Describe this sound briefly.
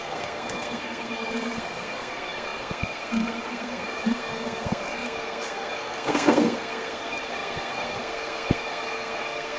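Steady whir and hum of computer cooling fans on running mining rigs.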